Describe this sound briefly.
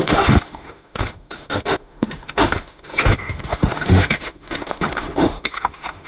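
Irregular knocks, clicks and rustling as a Makita 18V cordless circular saw's plastic housing and metal base plate are handled and turned over.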